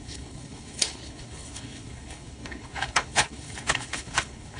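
Plastic bottom cover panel of a laptop being fitted back on and pressed down by hand: about six sharp clicks and taps, mostly in the second half.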